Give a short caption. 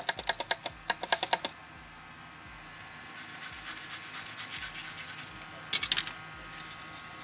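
Steady whir of a hot-air rework station's blower, used to solder a replacement capacitor onto a laptop motherboard.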